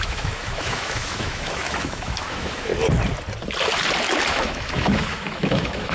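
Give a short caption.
Footsteps splashing in shallow water and crunching on a bank of loose oyster shells.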